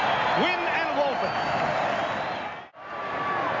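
Rugby league crowd cheering and shouting after a try, with a few single voices calling out about a second in. The sound drops away to almost nothing for a moment near the end, then the crowd noise comes back.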